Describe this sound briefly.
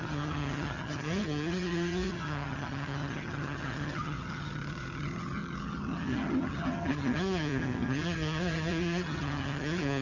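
Two-stroke motocross bike engine at race pace, its revs rising and falling again and again as the throttle is worked, with wind noise on the helmet-mounted microphone.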